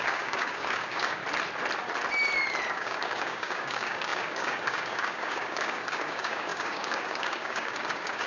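Audience applauding steadily with dense hand-clapping, and a brief high-pitched call rising above it about two and a half seconds in.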